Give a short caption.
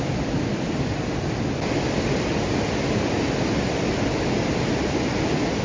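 Waterfall.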